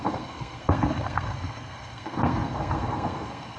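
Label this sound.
fireworks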